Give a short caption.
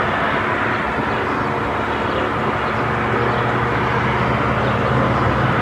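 Outdoor ambience: a steady wash of distant traffic with a low, wavering engine hum, and faint bird chirps.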